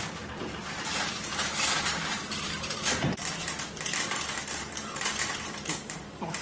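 Hand chain hoist clinking and clicking, with light metal clanks, as a heavy steel workpiece hangs from it in a sling.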